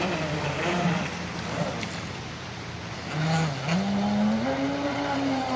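Brushless electric motor of a Thundertiger Avanti radio-controlled speedboat running across the water, its pitch climbing about halfway through and then holding high.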